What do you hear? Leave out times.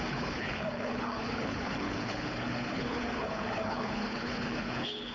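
Steady low hum of an idling vehicle engine under traffic noise, with a crowd of voices chattering.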